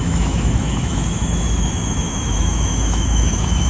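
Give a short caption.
Steady outdoor ambience: a constant low rumble with a thin, steady high-pitched drone of insects over it.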